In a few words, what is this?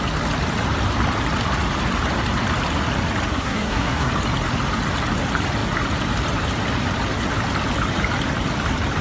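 stream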